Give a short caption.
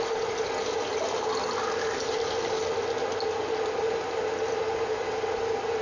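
Liquid developer poured steadily from a plastic measuring jug into the light-trap funnel of a film developing tank, filling the tank with C-41 colour developer.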